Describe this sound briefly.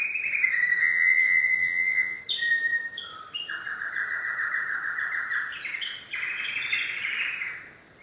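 Domestic canary singing.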